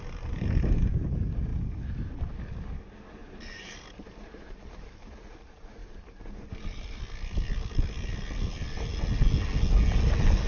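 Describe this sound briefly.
Mountain bike riding a rough dirt trail. The rear hub's freewheel ratchet ticks as the bike coasts, and the bike rattles and rumbles over the bumps, the rumble swelling and easing as the ground changes.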